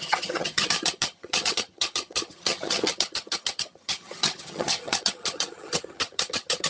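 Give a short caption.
Woodworking shop noise.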